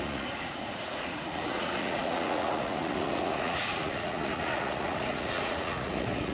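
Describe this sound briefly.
A Boeing 737-300's CFM56-3 turbofans spool up to takeoff thrust.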